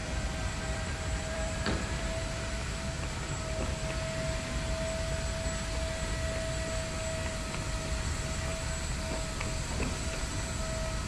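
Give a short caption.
Train running: a steady low rumble under a constant mid-pitched hum.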